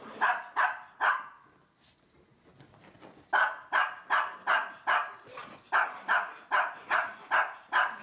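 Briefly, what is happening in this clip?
Yorkshire terrier barking in play.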